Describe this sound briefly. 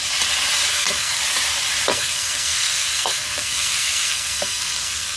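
A series of light knocks and clicks.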